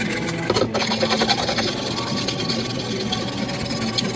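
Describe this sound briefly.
Flat file scraping along the edge of a steel chainsaw bar, worked in circular strokes to take off the worn lip of steel (burr) along the rail.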